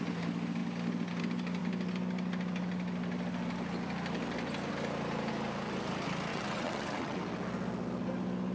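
M4 Sherman tank driving past at close range: a steady engine drone with the steel tracks clattering quickly. The clatter grows loudest about six to seven seconds in as the tank passes, then eases off.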